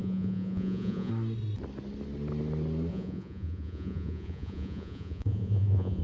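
Volkswagen Vento with a loud exhaust, its engine revving up and dropping back several times. The sound jumps suddenly louder a little under five and a half seconds in.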